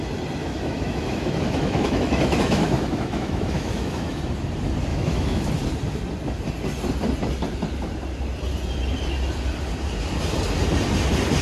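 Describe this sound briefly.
CSX freight train cars rolling past close by, with a steady rumble of steel wheels on the rails and a clickety-clack over the rail joints.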